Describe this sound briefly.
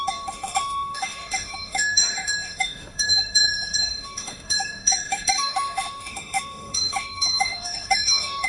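Cowbells on grazing cows clanking irregularly as the animals move their heads, several bells at different pitches ringing over one another.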